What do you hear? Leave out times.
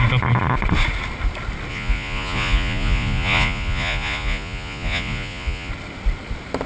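Kayak being paddled: irregular water splashing and dripping from the paddle.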